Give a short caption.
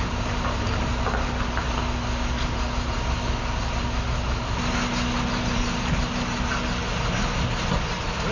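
A steady low mechanical drone throughout, with scattered knocks and clunks from handling a concert grand piano as its legs and lyre are taken off.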